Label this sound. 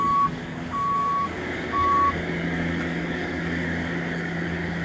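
reversing alarm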